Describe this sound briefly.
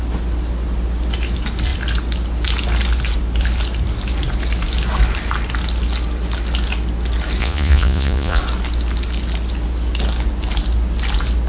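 Spatula stirring a wet quiche filling of sliced onions, bacon, cream and egg yolk in a bowl: faint, irregular wet squishing and clicking, with a few soft thumps.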